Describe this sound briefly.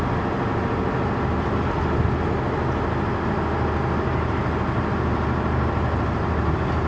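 A vintage bus under way, heard from inside the cabin: its engine makes a steady low drone with a few steady higher tones over road noise.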